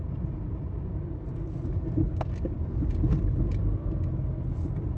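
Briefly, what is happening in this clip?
Car driving slowly along a street, heard from inside the cabin: a steady low engine and road rumble, with a few light clicks.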